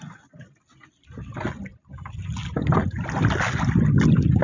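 Rushing wind and sea-water noise on a small boat, faint for the first two seconds, then loud from about two seconds in.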